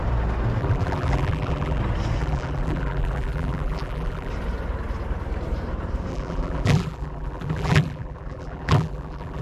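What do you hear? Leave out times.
Universal U650 tractor's four-cylinder diesel engine running steadily under load, heard from inside the cab.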